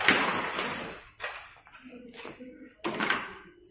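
Short bursts of rustling and scraping: a plastic bag of assembly screws being opened and handled.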